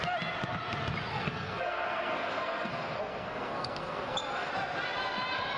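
A futsal ball being kicked and bouncing on the hard court of an indoor sports hall, under continual shouting from children and spectators.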